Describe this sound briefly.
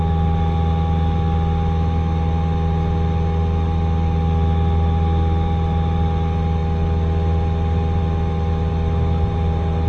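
Cessna 172SP's four-cylinder Lycoming engine and propeller running steadily at takeoff power, heard from inside the cockpit as the plane rolls off the runway and climbs out.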